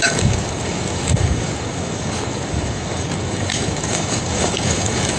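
Light rustling and crumbling of soil and dry leaves, then a single sharp snip about three and a half seconds in as pruning shears cut at the base of a small serut (Streblus asper) tree being dug out. A few lighter ticks and more rustling follow near the end.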